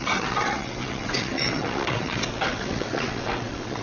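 Spoons and forks lightly clinking against ceramic soup bowls at a table, a scattered handful of short taps.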